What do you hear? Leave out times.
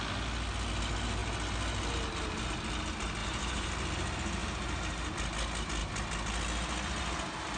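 Belarus MTZ-50 tractor's four-cylinder diesel engine running steadily, a deep, even engine note.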